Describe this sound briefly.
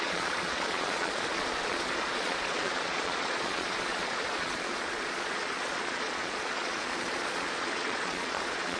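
A small rocky stream running over riffles: a steady, even rush of water.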